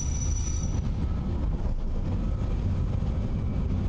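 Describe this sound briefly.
Roma–Giardinetti narrow-gauge train running with a steady low rumble.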